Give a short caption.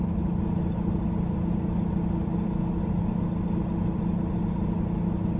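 Semi truck's diesel engine running steadily, heard from inside the cab as a low drone.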